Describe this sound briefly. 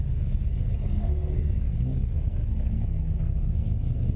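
1979 VW Golf GTI race car's four-cylinder engine idling steadily, a constant low rumble heard from inside the cabin, with indistinct voices over it now and then.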